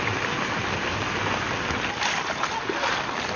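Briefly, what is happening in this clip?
Floodwater rushing steadily across a flooded road, mixed with falling rain.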